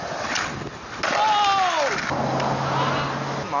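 Skateboard on a concrete sidewalk: a clack about half a second in, then a louder sharp clack of the board about a second and a quarter in as the skater goes off the gap. Right after it a person gives a drawn-out shout that falls in pitch, and there is a short laugh at the end.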